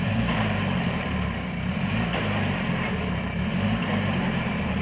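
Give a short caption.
Diesel engines of a bogged-down dump truck and a small crawler bulldozer pushing it from behind, running and revving, their pitch rising and falling.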